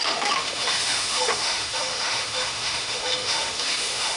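Butter, lime, sriracha and honey sauce sizzling and simmering in a hot skillet as it is stirred, with a few sharp utensil clicks against the pan in the first half second.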